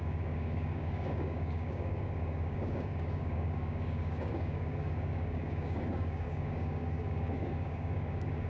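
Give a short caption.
KiHa 48 diesel railcar under way, heard from inside its rear cab.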